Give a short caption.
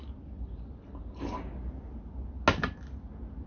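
Close eating sounds: wet sucking and slurping at a whole ripe tomato and a sip from a mug.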